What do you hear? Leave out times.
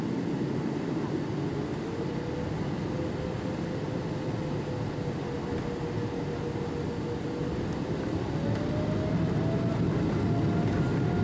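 Cabin noise of a Boeing 777-300ER on the ground, heard from a window seat over the wing: a steady rumble and whine from its GE90-115B engines.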